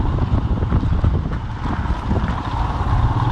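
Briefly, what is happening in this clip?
Motorcycle running under way over a badly broken road, a steady engine drone mixed with road and wind noise.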